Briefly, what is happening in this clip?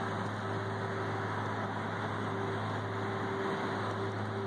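A large engine of heavy site machinery running steadily at constant speed: a low, even hum with a steady tone above it.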